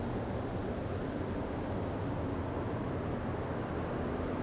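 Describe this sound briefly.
Steady low rumble of a moving vehicle, unbroken and even in level.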